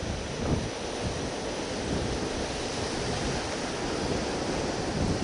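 Wind buffeting a small camera microphone, a gusty low rumble, over the wash of the sea against rocks.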